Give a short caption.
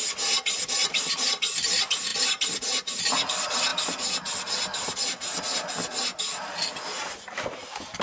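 A copper water pipe being scoured clean by hand.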